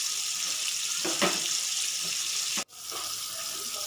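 Flour-coated chicken pieces deep-frying in hot oil: a steady sizzle with a few faint crackles. It cuts out for an instant about three seconds in, then carries on.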